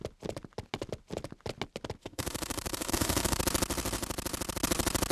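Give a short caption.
Automatic rifle fire from several guns.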